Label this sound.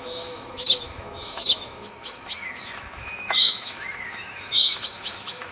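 songbird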